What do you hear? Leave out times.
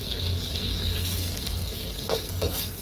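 Food sizzling in a frying pan while a utensil stirs it, clicking and scraping against the pan.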